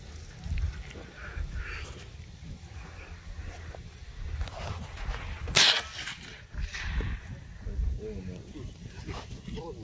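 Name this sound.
gunshot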